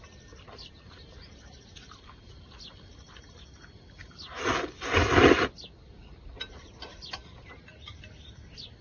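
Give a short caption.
A person slurping noodles.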